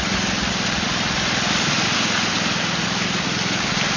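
Steady wash of small waves breaking on a rocky pebble shore, with a constant low hum underneath.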